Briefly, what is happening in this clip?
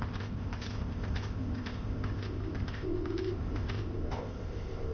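Electric commuter train with a steady hum.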